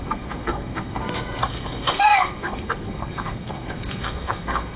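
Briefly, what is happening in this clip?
Backyard chickens clucking and calling.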